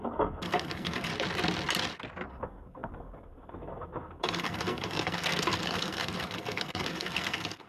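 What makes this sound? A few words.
rain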